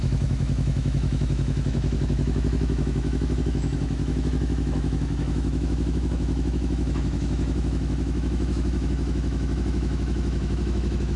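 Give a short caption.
Honda CBR250RR's parallel-twin engine idling steadily through a Prospeed Viper full-system aftermarket exhaust.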